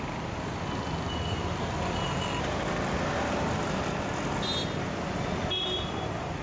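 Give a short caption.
Busy city street traffic of auto-rickshaws, motorcycles and buses, a steady din of engines with vehicle horns tooting many times throughout, and background voices.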